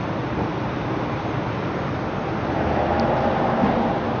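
Steady machinery noise with a low hum, swelling slightly about halfway through.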